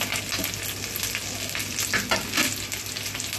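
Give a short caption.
Shredded dried fish sizzling in hot oil in a frying pan, stirred with a wooden spatula whose strokes tap and scrape against the pan many times over a steady sizzle.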